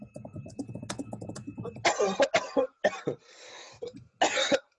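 A person clearing their throat, then a run of about five coughs starting about one and a half seconds in, with a drawn breath between them. The coughing comes from someone who is sick.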